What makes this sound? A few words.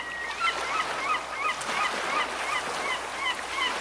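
seagull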